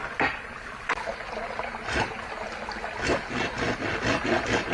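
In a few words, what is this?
woodworking tool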